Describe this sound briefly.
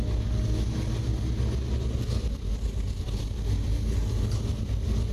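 Steady low rumble of a double-decker bus driving, its engine and running gear heard from inside the cabin.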